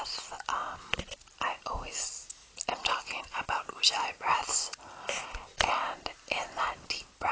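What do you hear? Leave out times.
Close-miked, unintelligible ASMR whispering in short broken phrases.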